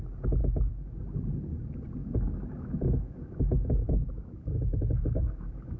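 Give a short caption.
A sea kayak being paddled through floating seaweed: water washes against the hull in uneven surges with each paddle stroke, over a dull low rumble.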